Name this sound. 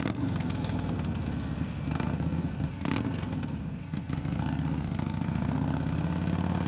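motorcycle exhaust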